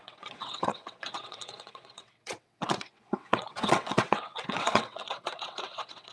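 Pump-style salad spinner being pumped by hand with wet greens inside: rapid, irregular plastic clicking and rattling over a faint steady whir from the spinning basket.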